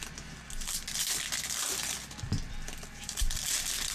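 Foil wrapper of a trading-card pack crinkling and tearing as it is pulled open by hand, in several short bursts, with a couple of soft knocks.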